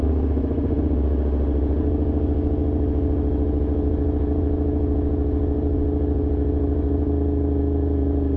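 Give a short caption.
Motorcycle engine running at a fairly steady speed.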